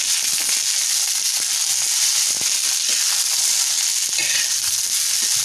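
Corn kernels sizzling in oil on a hot flat tawa while a metal spatula stirs them, with a steady hiss and many quick clicks and scrapes of the spatula and kernels against the pan.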